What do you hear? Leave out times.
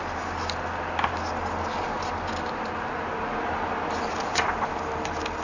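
Pages of a large photobook being turned by hand.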